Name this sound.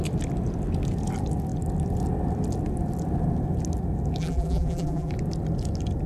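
drone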